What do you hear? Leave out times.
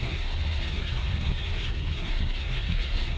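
Steady wind and road noise rushing over a helmet-mounted microphone on a moving motorcycle, with the Suzuki V-Strom 650's V-twin engine running underneath.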